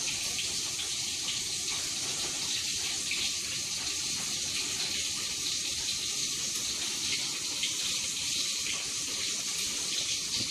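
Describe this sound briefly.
Electric food steamer giving off a steady hiss of steam as its water boils, with faint scattered ticks.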